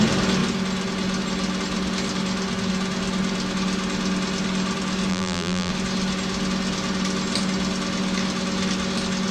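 Small metal lathe starting up and running steadily, its motor and gearing giving a constant hum with a pitched whine while the chuck spins.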